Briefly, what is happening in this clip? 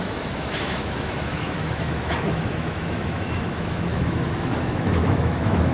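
Street traffic.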